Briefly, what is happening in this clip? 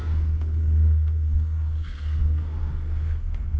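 Steady low rumble of wind buffeting the microphone on a moving six-seat chairlift.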